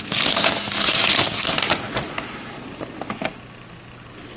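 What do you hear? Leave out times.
Paper instruction booklet handled and flipped open, its pages rustling and crinkling with small clicks.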